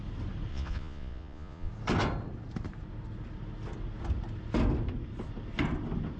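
Wicker patio chair knocking and scraping against the steel rim of a dumpster as it is hauled out, with three loud clunks and a few lighter knocks.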